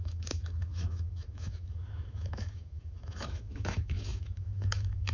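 A stack of 1994-95 NBA Jam Session trading cards being flipped through by hand. The glossy cards slide and scrape against each other, with faint, irregular clicks as cards that stick together are bent apart.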